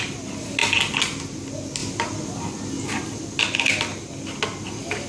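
Chunky plastic toy building blocks clicking and knocking against each other and the wooden tabletop as they are picked up and pressed together. A few sharp clicks come about a second in and again around four seconds in.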